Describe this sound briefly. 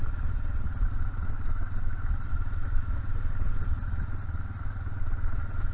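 Small ATV engine running steadily on the move, with heavy wind rumble on the helmet microphone and a steady high tone throughout.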